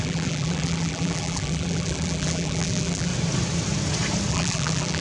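Steady low motor hum under an even hiss, with a few faint crackles near the end.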